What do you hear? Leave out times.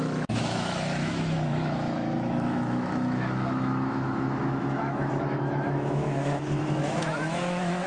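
Off-road race truck engine revving hard, its pitch rising and falling as the truck accelerates and jumps over the dirt track.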